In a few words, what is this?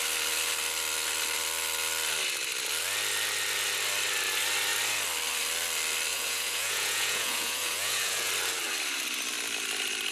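ice auger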